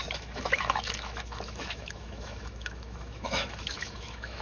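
Shallow seawater in a rock pool trickling and splashing softly as gloved hands grope around under a rock. There is a slightly louder splash about three and a half seconds in.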